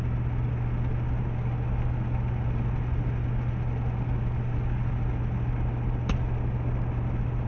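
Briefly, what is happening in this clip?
Vehicle driving on a road, heard from inside the cab: steady engine and road noise under a constant low drone.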